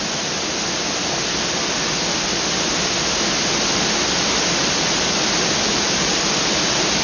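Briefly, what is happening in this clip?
A large waterfall swollen with floodwater, rushing steadily as a dense, even wash of water noise.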